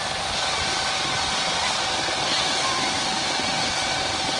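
Turbine engines of London's Air Ambulance helicopter, a twin-engine Eurocopter EC135, running on the ground: a steady high whine over an even rushing noise.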